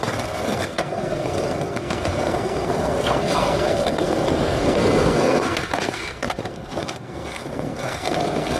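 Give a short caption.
Skateboard wheels rolling over concrete, broken by sharp clacks of the board hitting the ground several times.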